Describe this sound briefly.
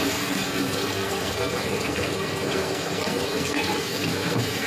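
A metal ladle stirring curry in an aluminium pressure cooker, with a few sharp clicks as it knocks the pot. Under it a steady rushing kitchen noise with a low hum runs throughout.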